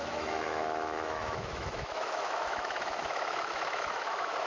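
UH-60J Black Hawk rescue helicopter flying by: a pitched, steady whine over the rotor noise for about the first two seconds, then a steady rushing noise with little low rumble.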